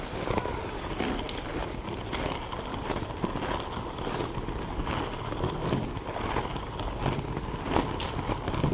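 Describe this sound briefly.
Skate wheels rolling fast over paving stones: a steady rumble with scattered sharp clicks and knocks.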